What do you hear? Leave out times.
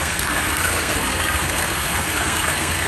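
Shallow water running steadily over stone steps at the shore, a continuous trickling stream.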